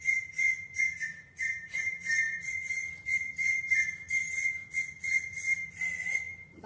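Toy flute blown by a child: a high, breathy whistle held mostly on one note, dipping a few times to a slightly lower note, in short puffs about three a second.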